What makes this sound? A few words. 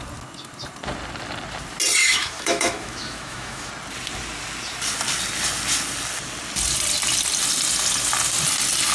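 frying meat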